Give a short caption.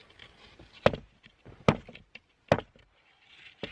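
Hatchet chopping a dead branch.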